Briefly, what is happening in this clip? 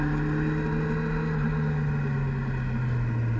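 Motorcycle engine heard from on board while riding, its pitch rising and falling with the throttle through a run of bends.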